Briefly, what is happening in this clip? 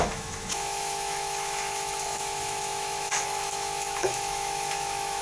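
Raw potato wedges patted dry with a cloth on a plate.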